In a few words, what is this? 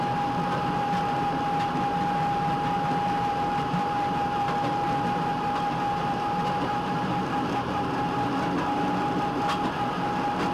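rail vehicle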